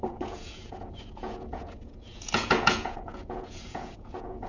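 A wooden spatula stirring rice in boiling water inside an aluminium pressure cooker, giving uneven scrapes and light knocks against the pot, with the water bubbling. The stirring grows busier about halfway through.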